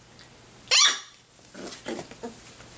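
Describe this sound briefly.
Three-and-a-half-week-old puppies playing together.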